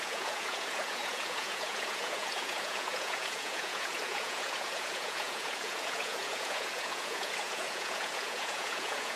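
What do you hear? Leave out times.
Shallow rocky stream flowing over stones: a steady wash of running water.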